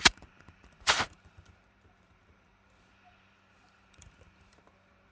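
Computer keyboard keys pressed hard, heard as two loud, sharp clacks about a second apart near the start, then a few fainter key clicks.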